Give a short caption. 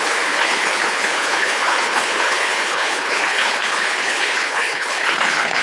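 Audience applauding, many hands clapping at once.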